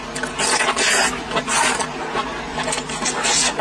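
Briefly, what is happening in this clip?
Close-up mouth sounds of a person eating fatty braised pork belly: wet chewing, lip smacks and mouth clicks in an irregular stream, with a few louder, longer smacks.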